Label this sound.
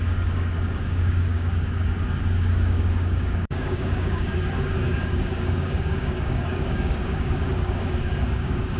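engine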